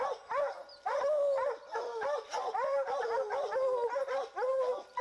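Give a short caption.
A pack of Treeing Walker coonhounds barking treed, several dogs at once in rapid, overlapping chop barks with some drawn-out bawls mixed in: the tree bark of hounds holding a mountain lion up a tree.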